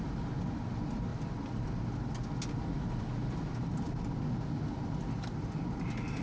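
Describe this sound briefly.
Steady road and engine noise heard from inside a moving car.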